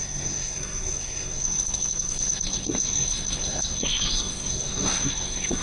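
Subtropical forest ambience: insects holding a steady high-pitched drone, with a fast pulsing trill on the same pitch from about two seconds in until past the middle. A few footsteps on the trail land over it.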